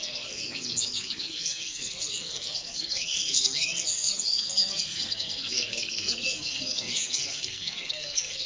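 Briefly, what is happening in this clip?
Many caged canaries singing at once: a dense, unbroken mix of overlapping trills and chirps.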